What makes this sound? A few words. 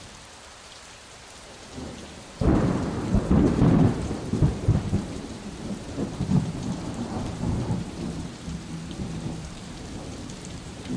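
thunderstorm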